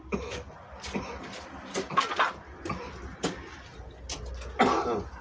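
A man coughing a few times in short, separate bursts.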